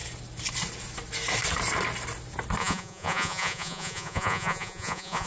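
A folded paper lyrics sheet being unfolded and handled: soft paper rustling with scattered small crackles.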